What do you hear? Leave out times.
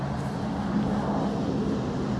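Road traffic.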